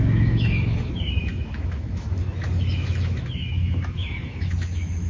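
Birds calling: short chirps, each sliding down in pitch, repeated about once or twice a second, over a steady low hum.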